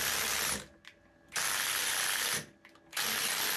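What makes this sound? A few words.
impact wrench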